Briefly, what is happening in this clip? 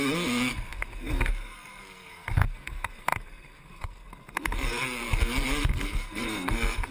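1996 Honda CR250's single-cylinder two-stroke engine, heard on board while riding: it revs up hard in several long bursts, pitch sweeping up and down, and drops back off the throttle in between. Short knocks from the bike running over the rough dirt track.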